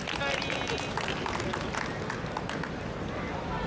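Scattered hand clapping that thins out over the first few seconds, with faint voices in the background.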